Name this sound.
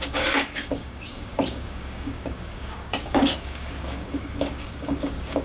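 knife chopping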